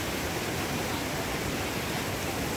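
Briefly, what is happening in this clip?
Bomburu Ella waterfall: a steady rush of falling water.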